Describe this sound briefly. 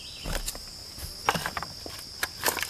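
Footsteps on the loose, flat stones of a dry creek bed: irregular clacks and scuffs of rock shifting underfoot. Over them, a steady high insect drone.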